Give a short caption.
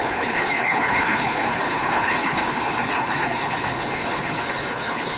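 New York City subway train running on the tracks, a steady rumble with a faint whine, fading slowly as it pulls away.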